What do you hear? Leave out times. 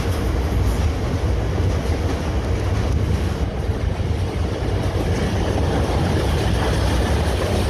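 Freight train passing close below.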